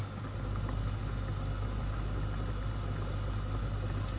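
Steady low mechanical hum with an even hiss, unchanging throughout, as from a running kitchen appliance.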